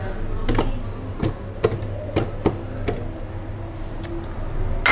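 Scattered light ticks and knocks as fresh strawberries are put into a blender jar, with a sharper clink near the end.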